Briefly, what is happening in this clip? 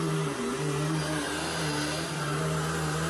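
Dirt Devil Vision Wide Glide bagless upright vacuum cleaner running on carpet, its motor and brush roll humming steadily, the pitch wavering slightly as it is pushed back and forth.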